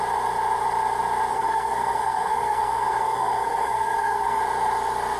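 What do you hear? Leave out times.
Fortress 26-gallon Ultra Quiet oil-free air compressor running steadily on its break-in run with the tank drain valve open: a steady hum.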